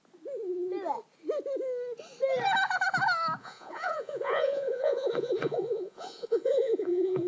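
Children giggling and laughing, their high voices rising and falling throughout, with a louder burst of laughter about two and a half seconds in.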